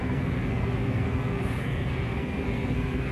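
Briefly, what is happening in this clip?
Washington Metro (WMATA) subway train in an underground station: a steady hum and rumble, with three short high hisses.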